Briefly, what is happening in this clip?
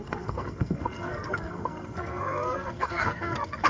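Icelandic chickens clucking and making wavering calls.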